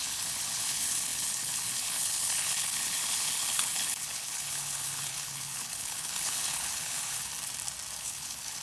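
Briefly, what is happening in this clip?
Eggplant slices frying in a cast-iron skillet.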